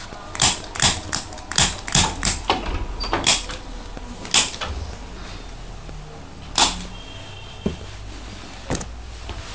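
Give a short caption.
Spring-loaded handheld chiropractic adjusting instrument (activator) firing against the patient's legs and back, giving about twenty sharp clicks at irregular intervals.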